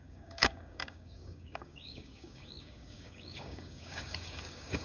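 Air rifle: one sharp click about half a second in, then a couple of lighter clicks. Faint bird chirps follow.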